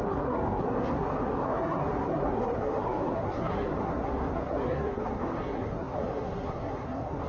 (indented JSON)
{
  "title": "Berlin: Vermessungspunkt Maybachufer / Bürknerstraße - Klangvermessung Kreuzkölln ::: 03.06.2011 ::: 01:57",
  "date": "2011-06-03 01:57:00",
  "latitude": "52.49",
  "longitude": "13.43",
  "altitude": "39",
  "timezone": "Europe/Berlin"
}